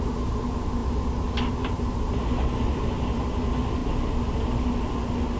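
Steady low machine hum with a faint constant tone running through it, and two faint ticks a little over one and a half seconds in.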